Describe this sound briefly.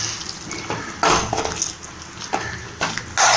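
Metal spoon stirring raw chicken pieces into a mint paste frying in oil.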